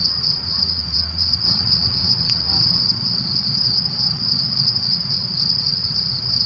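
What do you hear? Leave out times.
Cricket singing: a continuous high-pitched trill of rapid, evenly spaced pulses.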